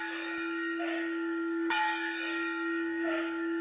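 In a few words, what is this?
temple bell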